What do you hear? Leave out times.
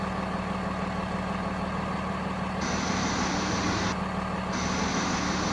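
Huina RC dump truck giving off a steady engine-like idling hum.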